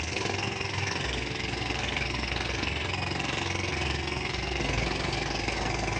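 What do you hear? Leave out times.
Outrigger boat's engine running steadily while the boat is under way, a loud, even drone with the rush of wind and water over it.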